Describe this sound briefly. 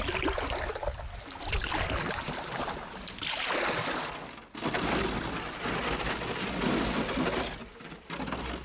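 Wenonah Escapade canoe hull and paddle breaking through thin skim ice.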